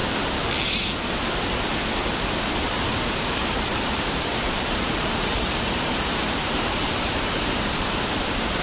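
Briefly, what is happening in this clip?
Mountain stream water rushing steadily.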